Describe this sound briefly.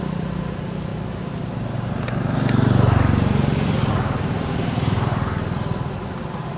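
Motor vehicles passing by.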